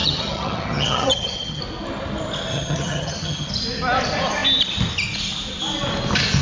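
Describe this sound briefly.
Basketball game play in a large gym hall: a basketball bouncing on the wooden court in many short sharp thuds, with players' voices calling out, all echoing in the hall.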